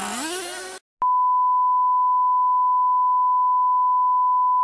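A steady single-pitch test beep, the reference tone played with colour bars, starting just over a second in after a brief drop to silence. Before the cut, an RC monster truck's motor whines briefly, its pitch dipping and then rising.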